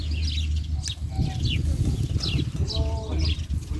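Small birds chirping over and over in short, quick falling notes, with a couple of lower, drawn-out farm-animal calls about one and a half and three seconds in, over a steady low hum.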